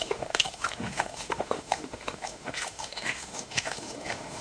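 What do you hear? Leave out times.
Close-miked eating sounds: a person biting and chewing a soft white food, with many small sharp mouth clicks and smacks at an uneven pace.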